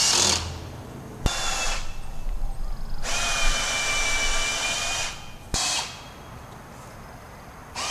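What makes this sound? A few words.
power drill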